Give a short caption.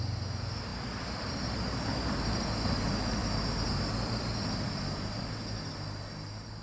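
A steady, high-pitched chorus of insects chirring throughout.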